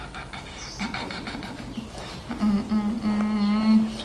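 A woman humming softly: a low, steady held note that starts about two and a half seconds in and carries on to the end, after some faint rustling.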